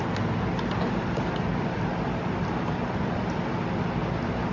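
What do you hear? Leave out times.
Steady low machine hum over an even hiss, with a few faint clicks.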